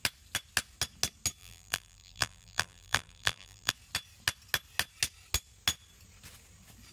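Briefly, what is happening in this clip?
Air blower on a charcoal forge running with a steady rush, fanning the fire.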